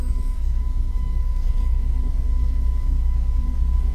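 Steady low electrical hum with a faint thin steady tone above it: the recording's background noise.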